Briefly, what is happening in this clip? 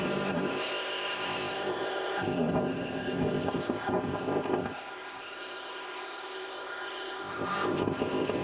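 Multirotor drone propellers humming in a steady, even-pitched drone as it flies overhead.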